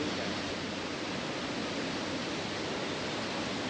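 Steady rush of a fast-flowing, steaming hot-spring stream tumbling over rocks.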